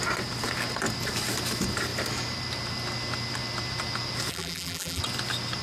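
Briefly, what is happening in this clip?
Plastic wiring-harness connectors being worked into a Chevrolet VSS buffer (DRAC) module: scattered light plastic clicks and rattles.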